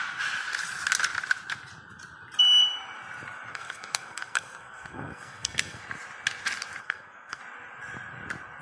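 Food metal detector on a conveyor line gives one short, high-pitched beep about two and a half seconds in, its alarm buzzer sounding. Around it, foil snack packets crackle and rustle as they are handled, with a faint steady whine from the conveyor underneath.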